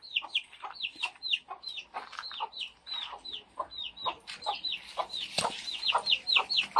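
Backyard chickens calling: a steady run of short, high, falling notes, several a second, growing louder and quicker near the end.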